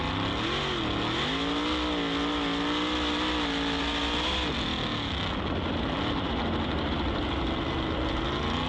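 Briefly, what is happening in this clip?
A 410 sprint car's methanol-burning V8, heard from the cockpit mount, running on a dirt oval.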